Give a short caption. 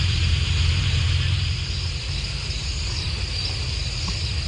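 Night chorus of crickets and other insects, a steady high-pitched chirring.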